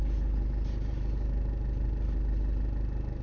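Land Rover Freelander 2 engine idling steadily at about 760 rpm, heard from inside the cabin as a low, even hum.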